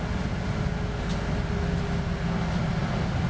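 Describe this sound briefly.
Interior of a LiAZ 5292.22 low-floor city bus under way: a steady low rumble of engine and road, with a faint whine that drifts slowly in pitch.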